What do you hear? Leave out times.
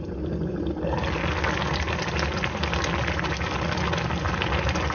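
Tofu and green onions in soy-chili sauce simmering in a pan, a dense crackle of bubbling and popping.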